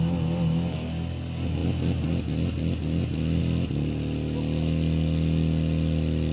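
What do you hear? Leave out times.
Portable fire pump engine running hard at high revs.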